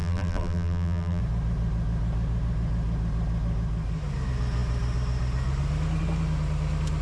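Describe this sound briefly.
Land Rover Discovery's V8 engine pulling the truck at low speed over rough trail ground.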